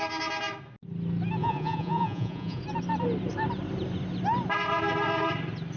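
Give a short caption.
Vehicle horns honking several times.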